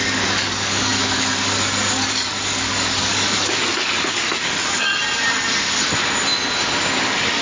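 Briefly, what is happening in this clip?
Bonnell spring assembly machine running.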